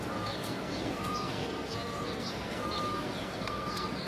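City park ambience: a steady hum of traffic, with small birds chirping over it in short, high, repeated calls. A faint steady high tone comes and goes.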